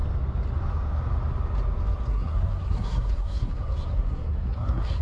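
Semi truck's engine and road noise droning low inside the cab, with a few light ticks and creaks around the middle.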